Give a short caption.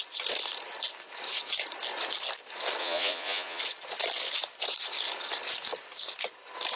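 Scissors cutting through printed paper: many short, irregular snips, with the sheet rustling as it is turned and handled.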